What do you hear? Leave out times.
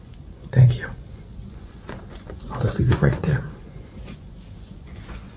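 Indistinct whispering in three short bursts.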